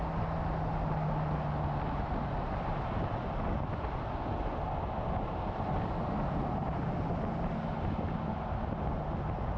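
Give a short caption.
Car driving at speed on a race track: steady engine, tyre and wind noise, with a low drone rising out of it a few times.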